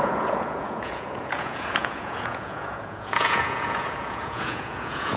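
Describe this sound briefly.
Hockey skates scraping and carving across rink ice in several long scrapes, with sharp clacks of stick and puck between them.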